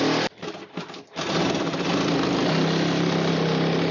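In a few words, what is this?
power tool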